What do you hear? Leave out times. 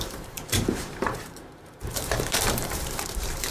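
Clear plastic shrink wrap crinkling and tearing as it is peeled off a cardboard trading-card box, in irregular crackles and sharp clicks, with the box handled in between.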